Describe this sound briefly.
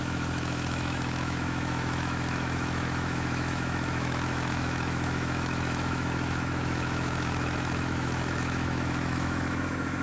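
Massey Ferguson 241 tractor's three-cylinder diesel engine running steadily while driving a rotavator through its PTO shaft. The engine holds an even pitch under the tilling load, with no drop in revs.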